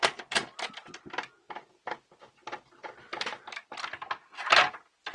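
Irregular plastic clicks and knocks as the toy pinball game's plastic gearbox and gears are handled and fitted into its plastic shell, with one louder clack near the end.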